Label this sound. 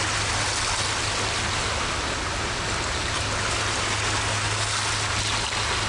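waves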